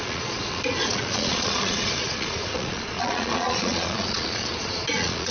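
A steel ladle stirring a thin potato and beef curry in an aluminium pressure cooker pot, clinking against the pot several times over a steady hiss.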